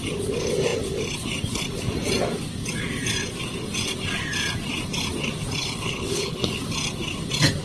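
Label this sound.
cat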